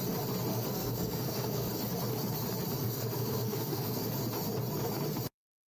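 Many hand drums played together in a dense, continuous group beat, cutting off suddenly about five and a half seconds in.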